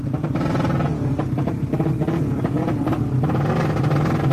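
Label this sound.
motorcycle engine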